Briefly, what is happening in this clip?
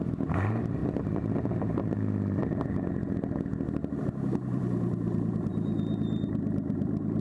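Datsun 280ZX's 2.8-litre straight-six engine, heard from outside the car, dropping in pitch as the car slows.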